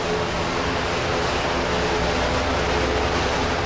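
Steady rushing background noise with a faint low hum and a fluctuating rumble underneath.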